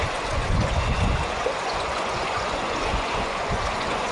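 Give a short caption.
River current rushing steadily over a shallow bed.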